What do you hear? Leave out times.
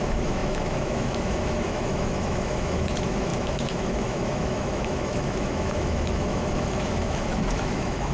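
Steady low hiss of a pot of soup broth heating on a tabletop stove.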